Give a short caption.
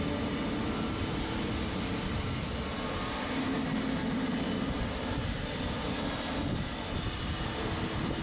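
Steady drone of a grain dryer and grain-handling machinery running, a continuous fan-like roar with several steady hums in it.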